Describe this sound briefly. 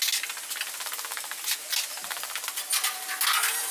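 Steel roll-cage tubing clanking and clinking as the half cage is picked up and handled.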